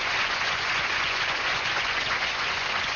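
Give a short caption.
Studio audience applauding steadily.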